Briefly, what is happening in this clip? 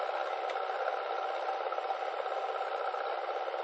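Steady running of the diesel engines of a JCB 3DX backhoe loader and an Eicher tractor at work, heard thin with no low rumble and no distinct events.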